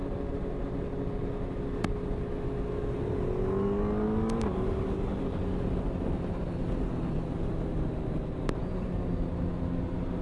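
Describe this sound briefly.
Suzuki Hayabusa's inline-four engine running at highway cruising speed under heavy wind rush.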